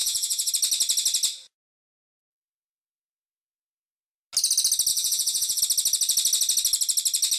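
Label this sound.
songbird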